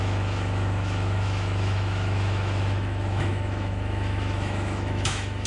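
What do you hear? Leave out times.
Hydraulic power unit of a vintage wool press running steadily, with a strong low hum, while the rebuilt rams are cycled up and down to work the air out of the system.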